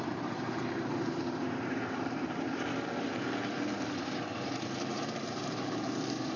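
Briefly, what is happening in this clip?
Vehicle engines running at a steady idle, a continuous low drone.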